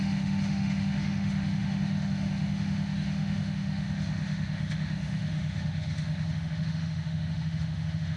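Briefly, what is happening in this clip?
John Deere tractor's diesel engine running steadily under load while planting cotton, a low hum that slowly fades as the tractor pulls away across the field.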